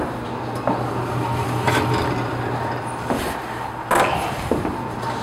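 A metal cake pan set down on a wire cooling rack with a sharp knock about four seconds in, amid a few softer knocks and clicks of handling, over a steady low hum.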